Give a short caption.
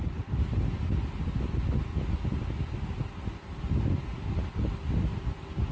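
Low, uneven background rumble with a faint steady hum.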